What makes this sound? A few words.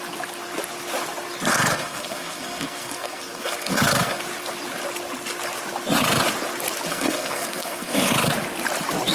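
horse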